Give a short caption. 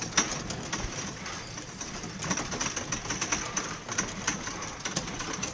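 Rolling equipment carts and percussion gear being moved, making a continuous clatter of many small knocks and rattles, with voices in the background.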